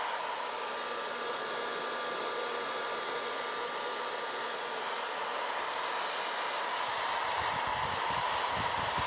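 West Bend hot air corn popper running steadily, its fan blowing hot air through green coffee beans as they roast, still short of first crack. A steady blowing hiss with a faint hum, and some low rumbling near the end.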